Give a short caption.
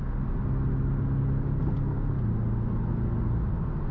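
2020 Porsche 718 Boxster's turbocharged 2.0-litre flat-four engine pulling under acceleration.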